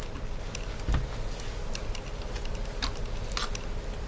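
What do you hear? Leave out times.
Plastic clicks and rattles of a laptop keyboard being pried up and worked loose from its retaining tabs, with keys clattering as it is handled.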